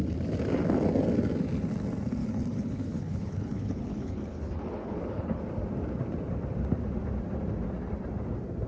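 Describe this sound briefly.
Automatic tunnel car wash heard from inside the car: cloth wash strips slapping and rubbing over the windshield and hood under spraying water, a steady rumbling wash noise.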